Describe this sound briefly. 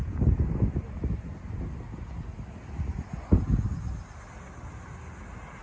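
Wind buffeting the microphone.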